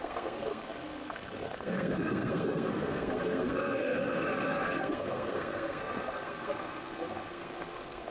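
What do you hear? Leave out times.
A scuba diver breathing through an open-circuit regulator underwater.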